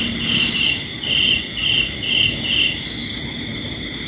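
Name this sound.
cricket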